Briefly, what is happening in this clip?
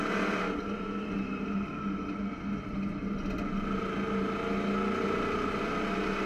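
A dirt-track race car's engine running hard, heard from inside the cockpit with tyre and wind noise.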